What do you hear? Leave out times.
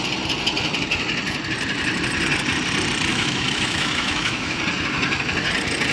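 An engine running steadily and unchanging, with a constant noisy background.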